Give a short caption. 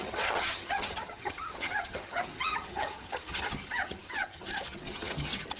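Young bull terrier puppies squeaking and whimpering.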